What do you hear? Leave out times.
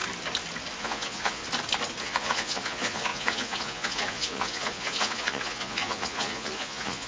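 Rain falling during a thunderstorm: a steady hiss thick with irregular ticks of drops hitting surfaces.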